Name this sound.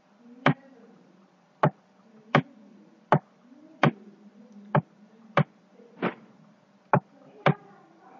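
mouse click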